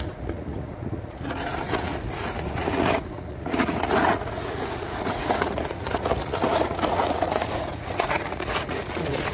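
Snow shovel pushed through snow on a driveway. It scrapes and crunches in uneven strokes.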